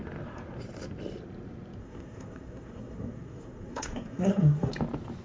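Soft, close chewing of chewy tteokbokki rice cakes in sauce, with faint wet mouth clicks. A short hummed voice sound comes about four seconds in.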